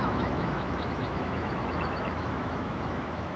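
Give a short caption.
Jet engines of a Boeing 737-800 (CFM56-7B turbofans) on final approach: a broad, steady rumble that slowly fades as the airliner passes and flies down to the runway.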